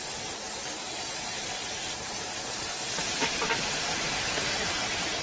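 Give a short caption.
Water hissing through a partly opened inlet valve as it fills the newly installed whole-house filter plumbing and sediment pre-filter housing.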